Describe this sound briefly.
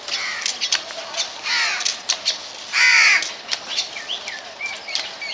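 Crows cawing.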